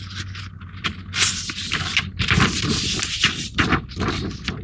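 Paper instruction sheet rustling as it is handled and turned, in several short bursts with a few sharp crackles.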